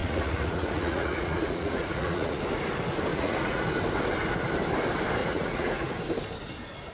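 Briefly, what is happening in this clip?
Amtrak passenger train pulling away with a steady low rumble.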